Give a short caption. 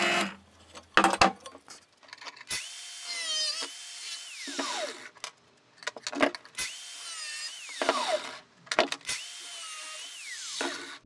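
Benchtop drill press drilling holes through a metal cleaver's handle tang.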